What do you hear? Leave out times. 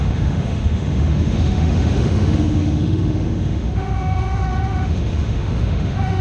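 Steady low rumble of street traffic as a pickup truck and motorcycles pass.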